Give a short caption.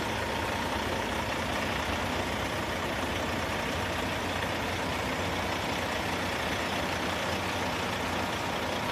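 Heavy tri-axle dump truck's diesel engine idling steadily.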